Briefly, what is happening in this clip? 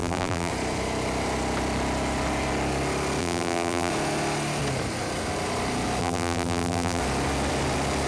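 Motorcycle engine running under way, its note rising and dropping a few times with throttle and speed, under heavy wind rush on the microphone.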